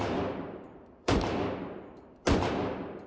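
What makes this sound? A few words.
pistol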